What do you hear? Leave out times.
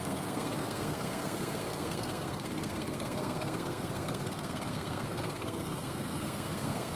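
Steady rush of rough, breaking surf and wind, mixed with the engines of small outrigger fishing boats running out through the waves.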